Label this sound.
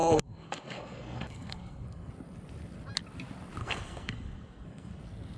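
goose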